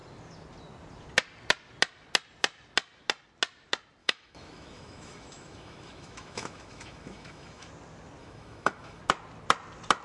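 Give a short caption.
Hatchet blows hammering wooden stakes into the ground.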